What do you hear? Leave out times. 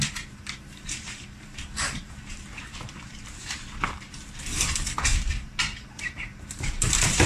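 Scattered scratching and tapping of a chicken's claws and beak and an iguana's claws on a hardwood floor.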